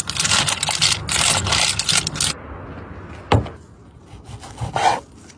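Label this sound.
knife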